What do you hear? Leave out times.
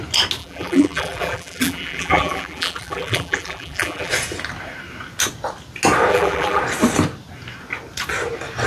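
Two people eating chewy tteokbokki rice cakes: wet chewing and slurping, with chopsticks clicking against the dishes.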